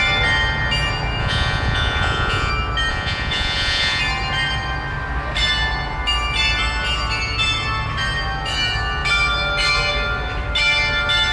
Bergisch Gladbach, Deutschland - Bergisch Gladbach - noon city bells
Outside near the local market place - the sound of a public automatic city bell and the noon church bells. Passengers walking by on the cobblestone pavement.
soundmap nrw - social ambiences and topographic field recordings